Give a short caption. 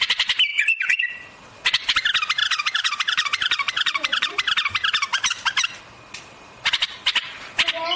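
White-eared bulbul singing.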